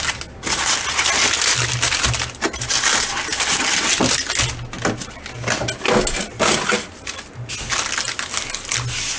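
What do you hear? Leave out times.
Plastic wrap crinkling and tearing as a sealed box of trading cards is unwrapped and opened, with a few dull knocks as the cardboard box and the foil card packs are handled and set down.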